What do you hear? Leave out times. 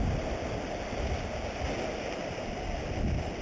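Wind buffeting the camera microphone in uneven low rumbles.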